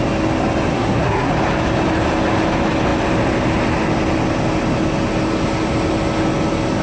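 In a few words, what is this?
mechanical hum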